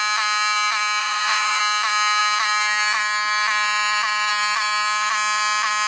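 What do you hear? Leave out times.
Spectronics-branded Wheelock 7002T-24 mechanical fire alarm horn sounding continuously, set off from a pull station. It gives a loud, harsh buzzing tone with short, regular dropouts, the horn skipping a beat with each flash of the unit's strobe.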